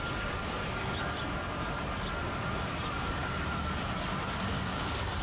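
Airbus A320neo's Pratt & Whitney PW1100G geared turbofans at low taxi thrust as the airliner turns onto the runway: a steady rumble with a faint steady whine. A few short bird chirps sound over it.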